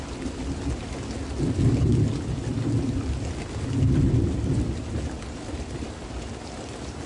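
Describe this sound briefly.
Thunder rolling through steady rain.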